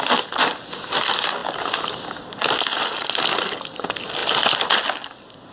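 Plastic snack packets crinkling and rustling as they are handled and sorted by hand, in a run of crackly rustles that dies down about five seconds in.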